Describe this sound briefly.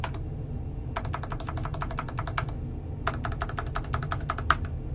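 Typing on a stock Keychron C1 mechanical keyboard with Gateron Brown tactile switches and ABS keycaps: quick, steady keystroke clatter that becomes sparser.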